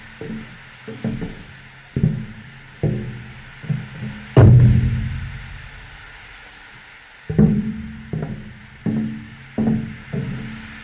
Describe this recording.
Steps over the railway bridge (contact microphone)